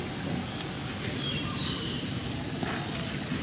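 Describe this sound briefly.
Outdoor ambience: a steady high insect drone held over low background noise.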